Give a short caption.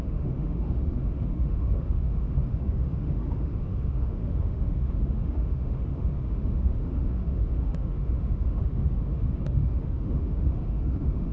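Underwater ambience: a steady low rumble of moving water, with faint scattered clicks.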